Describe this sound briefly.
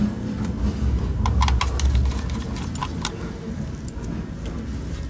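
Scattered small clicks and taps of hard plastic and metal as a Logitech G Pro Wireless mouse is handled and its base screws are undone with a small precision screwdriver, the tiny screws set down on a rubber mat.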